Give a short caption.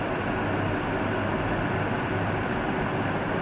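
Steady background noise with no speech.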